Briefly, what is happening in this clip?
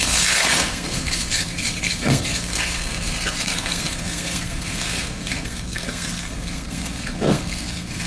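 Mini pig rustling and tearing at shredded paper, with crackling and crinkling throughout.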